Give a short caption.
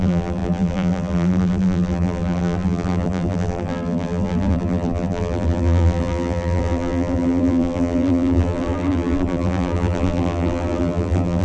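A powerboat's engine runs steadily at speed over a steady rush of wind and water.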